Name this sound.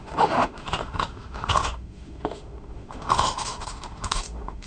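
plastic case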